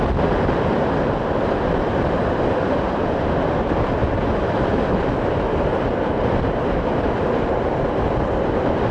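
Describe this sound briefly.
A motorcycle cruising at a steady speed, heard from a camera mounted on the bike: wind rushing over the microphone blends with engine and road noise into an even, unbroken drone.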